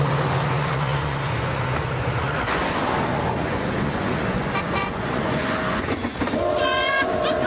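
A long, steady, low horn tone over street traffic noise, breaking off briefly about two and a half seconds in and then resuming; a higher, wavering tone comes in near the end.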